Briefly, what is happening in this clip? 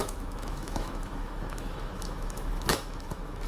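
Clear plastic packing tape on a cardboard parcel being picked at and peeled by hand, giving a faint crinkling rustle broken by a few sharp clicks and crackles as the stubborn tape gives way.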